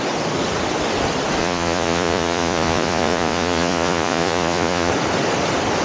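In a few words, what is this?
waterfall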